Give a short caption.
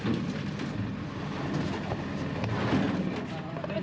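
Busy street noise: people talking in the background over traffic, with a few short knocks and clatters as things are handled and unloaded from a jeepney.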